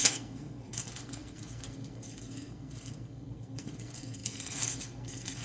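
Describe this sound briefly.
Sheets of aluminium highlighting foil crinkling and rustling in irregular bursts as they are handled, folded and placed in the hair.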